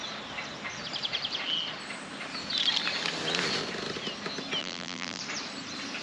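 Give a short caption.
Small birds chirping and twittering again and again over a steady background hiss.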